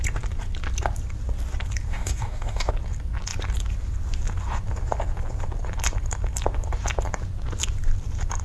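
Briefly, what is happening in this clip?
Close-miked biting and chewing of cream-topped choux puffs: many small clicks and crackles scattered through, over a steady low hum.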